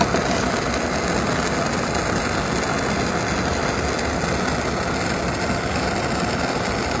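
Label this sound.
background hum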